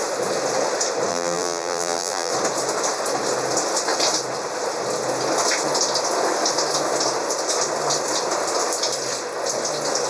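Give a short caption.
Shower running in a small RV bathroom.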